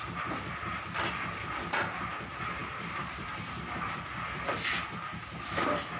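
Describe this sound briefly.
Metal clinks and knocks of steel moulds and press parts being handled at a hand-operated screw press, about five at irregular intervals, over a steady hiss with a faint constant tone.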